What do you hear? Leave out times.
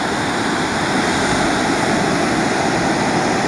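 Ocean surf breaking on a sandy beach, a steady wash with wind on the microphone.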